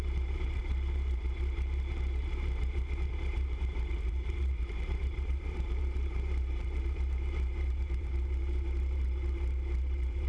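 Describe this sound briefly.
Motorcycle being ridden at a steady town speed, heard from a camera mounted on the bike: its engine runs evenly under a constant low wind rumble, with no sharp changes.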